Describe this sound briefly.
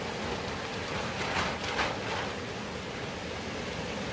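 Mountain stream water rushing steadily over rocks.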